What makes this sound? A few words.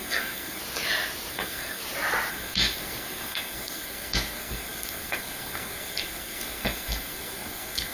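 hands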